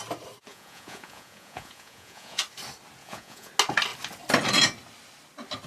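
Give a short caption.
Crockery being handled: cups and a plastic coffee filter cone taken from a wooden dish rack, clinking and knocking, with a few sharp knocks and stretches of rummaging.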